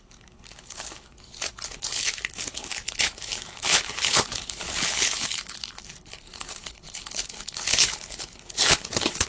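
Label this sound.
foil wrapper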